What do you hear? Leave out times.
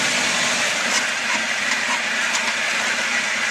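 Suzuki SJ 4x4 crawling down a steep rutted track, its engine running under a steady hiss.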